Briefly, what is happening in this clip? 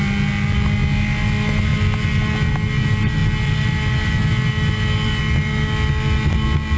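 On-board sound of a Mazda Miata race car's four-cylinder engine pulling hard. Its pitch climbs through each gear and drops at each upshift.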